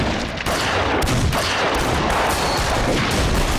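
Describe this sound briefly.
Heavy battle gunfire: many guns firing at once, shots coming thick and fast.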